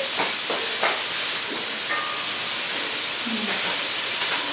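Andouille sausage and chicken sizzling in a hot skillet, a steady frying hiss, with a few light scrapes as a spatula stirs the pan in the first couple of seconds.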